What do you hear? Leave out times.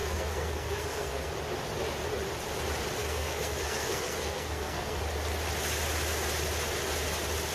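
Wind blowing across the microphone, swelling in a few gusts, over a steady low rumble of boat engines and water on the river.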